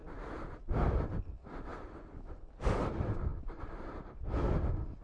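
Heavy breathing right against a helmet-mounted microphone, one breath about every second, with the loudest about halfway through. It is the breathing of exertion from pushing a heavy motorcycle on foot.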